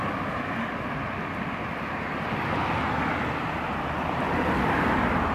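Road vehicle noise: a steady rushing that slowly swells toward the end, as of a vehicle passing.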